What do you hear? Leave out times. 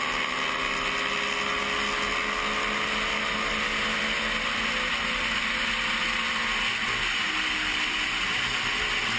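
Stock 1972 Honda CB350's air-cooled parallel-twin engine under racing load, heard from the rider's helmet with heavy wind noise. The engine note climbs, drops with throttle changes and gear shifts, and climbs again several times.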